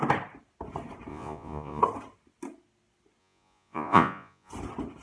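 Hands rummaging in a jute shopping bag: rustling and knocking as items inside are moved, in two spells with a short pause between them.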